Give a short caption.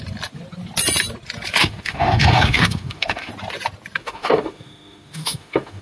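Car wiring harness being handled: irregular rustling and clacking of wires and plastic connectors.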